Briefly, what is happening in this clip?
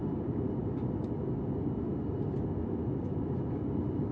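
Steady jet airliner cabin noise from a window seat beside the wing: the turbofan engine and the airflow make an even, unchanging rumble.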